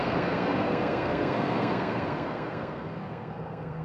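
Airbus A340's four CFM56 jet engines at takeoff power as it climbs away: a broad rushing jet noise that fades over the last couple of seconds. A steady low engine hum comes in near the end.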